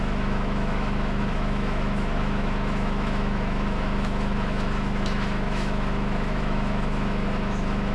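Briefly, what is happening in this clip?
Steady droning hum of a running machine, unchanging throughout, with a few faint ticks.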